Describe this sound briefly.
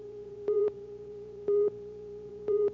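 Video countdown leader tone.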